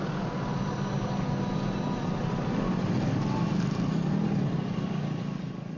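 Steady road-traffic noise with a low rumble, fading out near the end.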